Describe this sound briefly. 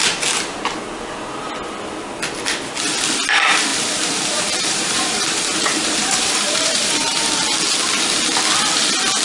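Chopped leeks sizzling as they fry in an open pan on a gas burner.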